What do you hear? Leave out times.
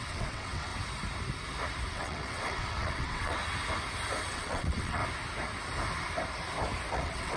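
Steam locomotive 3801's train heard from an open carriage window: the rolling noise of the carriage wheels on the rails and the hiss of steam.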